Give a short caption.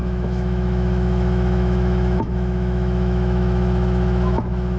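Diesel engine of a CAT compact track loader running steadily, heard from inside its cab, with a steady hum above the engine note.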